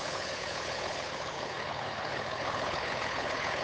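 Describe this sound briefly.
Underfloor diesel engines of a Class 158 diesel multiple unit running steadily at the platform.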